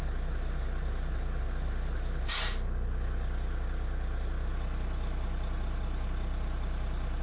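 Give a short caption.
Volvo D13 diesel idling, heard from inside the cab.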